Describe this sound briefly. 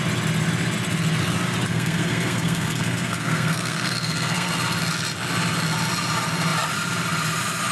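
Bandsaw running steadily and cutting through a wooden spoon blank.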